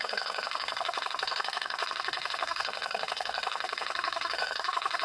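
Home-made pop pop boat running: its flame-heated boiler and diaphragm give a rapid, steady train of sharp pops, many a second, through extended brass discharge tubes.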